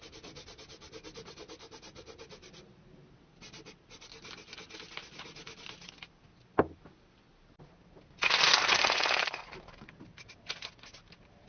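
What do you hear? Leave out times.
Aerosol spray paint can hissing.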